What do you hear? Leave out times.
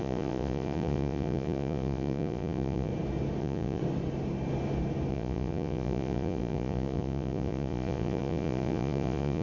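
Pilatus PC-12's single Pratt & Whitney PT6A turboprop engine running at a steady idle, heard from inside the cabin, with a low even drone and a fainter high whine that comes and goes.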